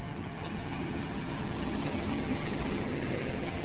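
Class 43 HST power car's diesel engine running as the train pulls into the station past the platform: a steady low hum that grows slightly louder as the power car comes alongside.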